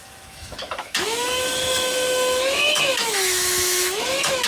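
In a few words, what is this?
forklift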